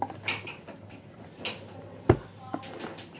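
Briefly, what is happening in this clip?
Scattered clicks and knocks of a plastic Batman Etch A Sketch toy being handled.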